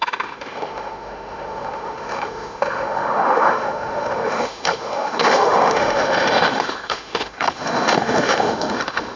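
Skateboard wheels rolling fast over pavement in a steady rush, with a few sharp clacks: two about five seconds in and one louder one near eight seconds.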